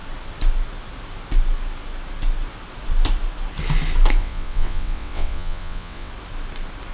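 Scattered clicks of a computer mouse and keyboard, roughly one a second, over a low steady hum.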